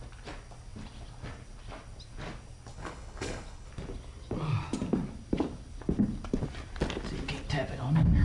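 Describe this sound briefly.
Under-truck work on a rear leaf spring: scattered footsteps and clinks of tools.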